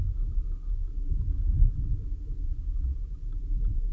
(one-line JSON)
{"title": "Mospalomas dunes, Gran Canaria, a root in a sand", "date": "2017-01-29 13:40:00", "description": "contact misrophones placed on a root buried in a dune's sand", "latitude": "27.74", "longitude": "-15.59", "altitude": "119", "timezone": "GMT+1"}